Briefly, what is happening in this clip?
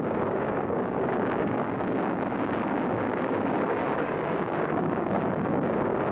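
Saturn IB rocket's eight first-stage engines firing at launch.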